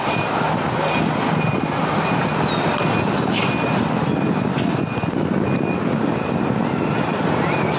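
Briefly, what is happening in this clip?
Ride inside a San Diego Zoo Skyfari aerial tram gondola moving along its cable: a steady rush of cable-car running noise with a faint high squeal that comes and goes.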